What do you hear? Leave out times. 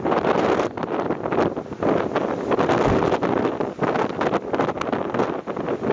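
Strong, gusting typhoon wind buffeting the microphone, with the rush of heavy storm surf breaking against a harbour breakwater beneath it.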